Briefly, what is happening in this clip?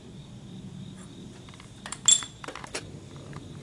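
A thread tap in a T-handle tap wrench being turned by hand into a worn bolt hole in the tractor's frame, to cut threads for a thread-repair insert.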